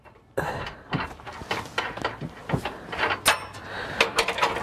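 Irregular metallic clicks, clinks and knocks of hand tools and bolts being worked on a truck's bumper brackets, starting about half a second in.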